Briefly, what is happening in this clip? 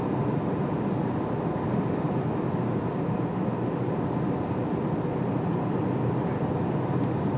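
Steady airliner cabin noise: jet engines and rushing air heard from inside the cabin.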